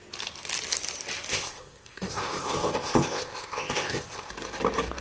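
Soft rustling of a clear plastic bag, then from about two seconds in, many small crinkles and light clicks as a hand rummages through tissue paper in a cardboard box.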